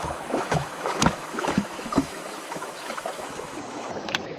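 Water sloshing around a small boat, with a few sharp clicks and knocks from handling a baitcasting rod and reel. The crispest click is about a second in, and another comes near the end.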